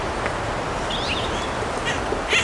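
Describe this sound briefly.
Acorn woodpeckers.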